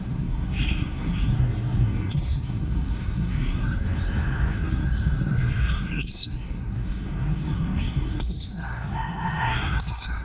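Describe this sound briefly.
White-eye (vành khuyên) calling.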